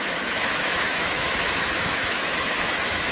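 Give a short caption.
5-inch gauge live-steam B1 locomotive running along the track, a steady hiss and rolling noise without a clear beat.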